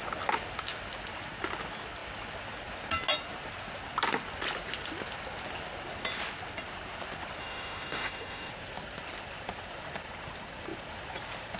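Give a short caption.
Hands tearing kaffir lime leaves and dropping ingredients into a wooden mortar.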